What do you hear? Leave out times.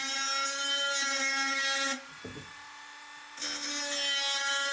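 Cordless Dremel rotary tool running with a steady whine and grinding hiss as it works the steel of a pole-lathe turning tool.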